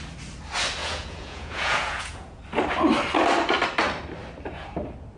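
Handling noises: short rustles and scrapes of hands and clothing, about one a second, with a louder cluster about three seconds in, then quiet room tone near the end.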